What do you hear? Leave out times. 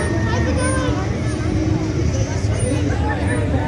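Engines of slow-moving vehicles rolling past at low speed, a steady low rumble, under the overlapping chatter and calls of a crowd of onlookers.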